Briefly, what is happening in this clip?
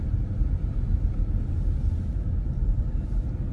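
Car driving slowly: a steady low rumble of engine and road noise, with no sharp events.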